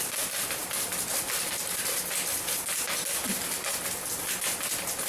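Folded paper entry slips sliding and ticking around inside a plastic bowl as it is swirled, a run of quick irregular light taps.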